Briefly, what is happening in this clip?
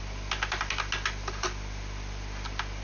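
Typing on a computer keyboard.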